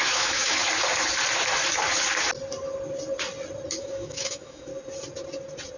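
Hot oil sizzling faintly around frying chicken, cut off abruptly about two seconds in. After that, near quiet with a faint steady hum and a few light clicks.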